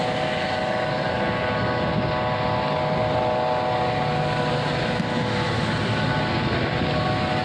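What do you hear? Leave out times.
Helicopter hovering: a steady engine whine with several held tones over rotor noise.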